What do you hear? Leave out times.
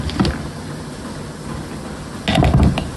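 Kitchen utensils knocking and clicking during food preparation: a flurry of clicks.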